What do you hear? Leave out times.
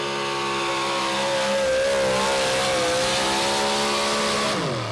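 Engine of a 6,200 lb 4x4 pulling truck running flat out as it drags a weight sled, its revs climbing and wavering up and down through the pull.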